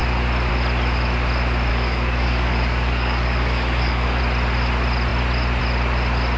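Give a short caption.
Steady low electrical hum and hiss on the nest camera's audio, with a faint, rapidly pulsing high-pitched trill.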